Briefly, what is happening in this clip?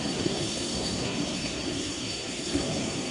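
Helicopter turbine engine fitted in a Plymouth Voyager minivan running, a steady jet roar with a high whine.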